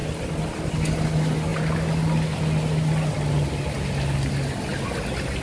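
A motor hums steadily over outdoor street hiss. Its pitch steps down slightly a little over three seconds in, and the hum stops near the end.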